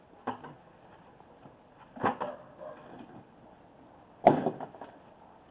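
Three sharp knocks about two seconds apart, the last the loudest.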